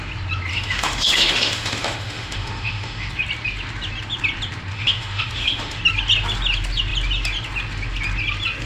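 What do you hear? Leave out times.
A flock of birds chirping in a dense, continuous chorus over a steady low hum.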